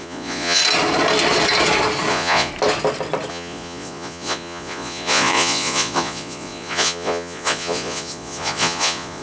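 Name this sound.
wood fire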